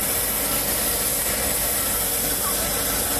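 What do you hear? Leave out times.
Steam locomotive standing with a steady hiss of escaping steam.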